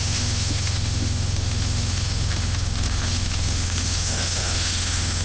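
Salmon fillets sizzling in hot coconut oil and ghee in a nonstick frying pan as they are turned over with tongs, with a few light clicks. A steady low hum runs underneath.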